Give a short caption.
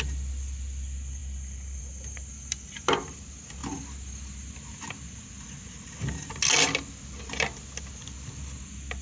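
Scattered clicks, taps and knocks from a fuel pump module and its fuel-level float being handled and fitted.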